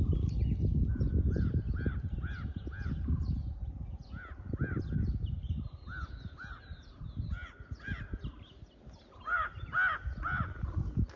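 Crows cawing in quick runs of three or four caws, the loudest run near the end, over a low rumble that is strongest in the first half.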